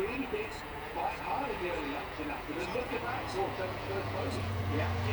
Silverstone Circuit, Towcester, UK - british motorcycle grand prix 2022 ... moto grand prix ......
british motorcycle grand prix 2022 ... moto grand prix free practice four ... outside of copse ... dpa 4060s clipped to bag to zoom h5 ...